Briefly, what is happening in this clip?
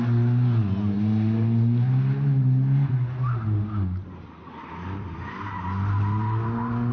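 Opel Corsa rally car driven flat out through tight tarmac corners: the engine revs rise and fall, and the tyres squeal through the turns.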